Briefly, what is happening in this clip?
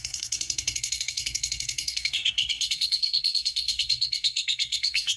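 Lovebird's ngekek.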